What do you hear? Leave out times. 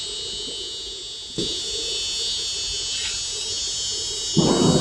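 Irregular crunching and rustling of leaf litter and leafy branches as a person walks barefoot through dense forest undergrowth. A faint steady high-pitched whine runs underneath.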